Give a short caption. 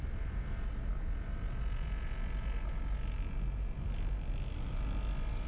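Steady road and engine noise of a moving car heard from inside the cabin: a deep continuous rumble, with faint engine tones drifting slowly up and down.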